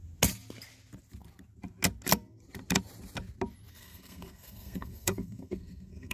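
.22lr rimfire rifle shot about half a second in, followed by a run of sharp metallic clicks and knocks from working the bolt of the CZ 452 bolt-action rifle and handling it.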